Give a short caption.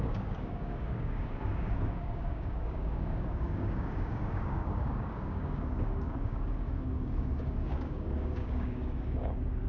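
Road traffic: motor vehicles running and passing under a steady low rumble.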